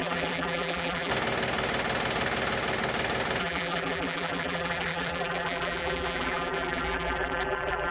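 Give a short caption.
Mahindra 265 DI tractor's three-cylinder diesel engine idling steadily after starting.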